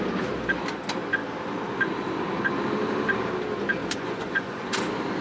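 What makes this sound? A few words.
truck turn signal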